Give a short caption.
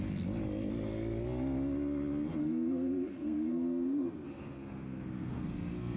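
2012 Kawasaki KX250F's single-cylinder four-stroke engine heard from on board under hard riding.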